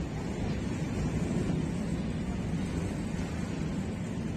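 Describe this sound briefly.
Steady running noise of a passenger train heard from aboard: wheels rumbling on the rails, with wind rushing past the microphone.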